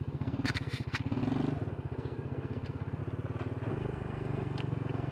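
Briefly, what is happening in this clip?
ATV engine running while being ridden, its note shifting with the throttle, with a few sharp knocks and rattles from the machine.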